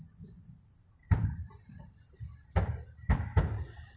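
Fireworks going off at a distance: a sharp boom about a second in, then several more in quick succession near the end, each trailing off briefly.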